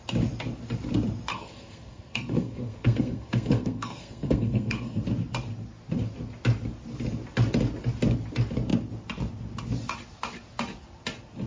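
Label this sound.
wok and ladle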